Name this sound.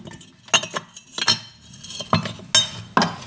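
water tap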